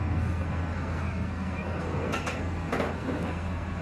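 A steady low hum with a few short, sharp knocks, the first about two seconds in, another about half a second later and a last one near the end.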